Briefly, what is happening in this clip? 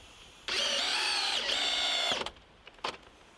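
DeWalt cordless drill driving screws through a steel bracket into a wooden beam.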